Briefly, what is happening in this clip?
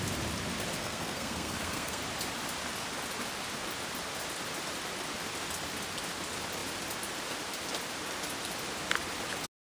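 Light rain of a sun shower falling steadily on wet pavement, foliage and a deck, a soft even hiss at the tail end of a thunderstorm.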